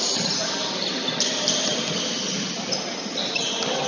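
Basketball bouncing on a hardwood gym floor a few times, with short high sneaker squeaks, all echoing in a large hall.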